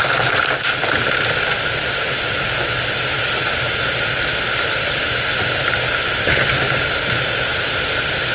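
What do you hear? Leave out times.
Steady rush of river water spilling over a low concrete dam.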